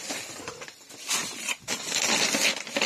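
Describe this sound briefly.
Paper feed sacks crinkling and rustling while dry pig feed is scooped into buckets: an irregular run of rustles and small knocks.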